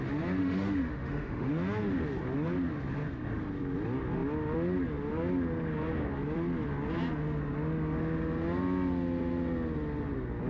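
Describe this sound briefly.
Ski-Doo 850 two-stroke snowmobile engine revving up and down constantly as the sled is ridden through deep powder.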